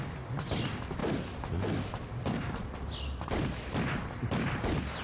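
Distant scattered gunfire: a dozen or so shots at irregular spacing, roughly two a second, each with an echoing tail.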